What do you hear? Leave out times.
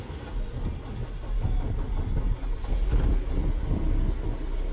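Paccar 12.9-litre inline-six diesel engine of a 2015 Peterbilt 389 idling, heard from inside the cab.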